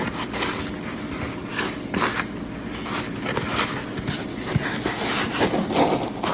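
Fingers working string around a foam pool noodle, pulling it tight in a knot: irregular scratchy rubbing and rustling of string and skin on the foam, with faster rubs near the end.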